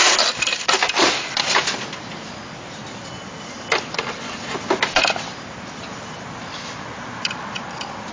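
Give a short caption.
Roofing slates clinking and clattering as they are handled and set in place, with scattered sharp taps.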